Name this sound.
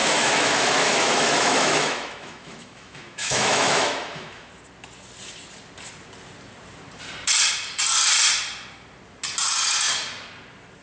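heat shrink gun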